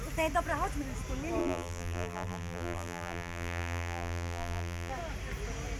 Fair at Park Nitribitta, Krynica-Zdrój, Polska - (653 BI) walk around fair
Binaural walk around fair at Park Nitribitta at Sunday around noon.
Recorded with DPA 4560 on Sound Devices MixPre6 II.
powiat nowosądecki, województwo małopolskie, Polska, 26 July 2020